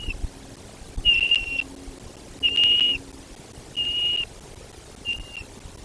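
Bald eagle calling from the nest: five faint, high, thin whistled notes, each about half a second long and of steady pitch, evenly spaced about one and a quarter seconds apart.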